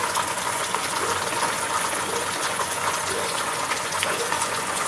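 Heavy rain pouring down steadily, a dense even hiss with scattered sharp taps of drops striking nearby surfaces.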